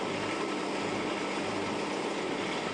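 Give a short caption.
Tractor-driven GROWI three-point PTO slurry mixer running steadily at full speed, churning liquid manure in an open pit; engine and driveline hum with a few steady tones over the constant rush of the stirred slurry.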